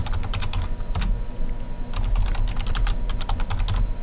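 Computer keyboard keys clicking as a password is typed: a quick, irregular run of keystrokes.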